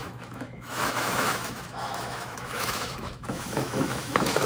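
Soft rustling and crinkling of gift wrapping paper as a present is handled and unwrapped.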